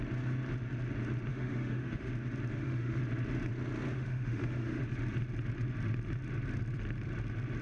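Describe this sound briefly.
Citroën 2CV autocross car's flat-twin engine running hard under racing load, heard from inside the cockpit. Its note holds steady, with small rises and falls as the throttle comes and goes.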